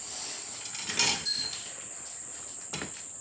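A single sharp metallic clink that rings briefly, from metal striking metal at the machine, about a second in, just after a short rustle. A faint knock follows near the end, and a steady high-pitched whine runs underneath throughout.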